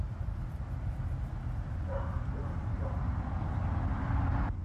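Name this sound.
dog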